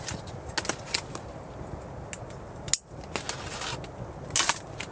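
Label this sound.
plastic packet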